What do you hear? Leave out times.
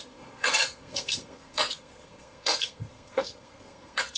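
A metal spoon clinking and scraping against a ceramic plate while eating, in irregular clusters of sharp clicks.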